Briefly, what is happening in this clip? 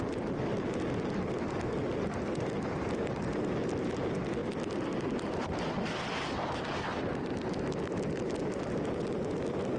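Steady rush of wind over the microphone of a 2007 Triumph Sprint ST 1050 motorcycle riding at road speed.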